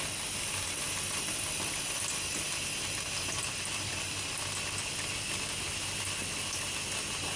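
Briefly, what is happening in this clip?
Thin stream of tap water running steadily from a kitchen faucet into the sink, a steady hiss with scattered faint ticks.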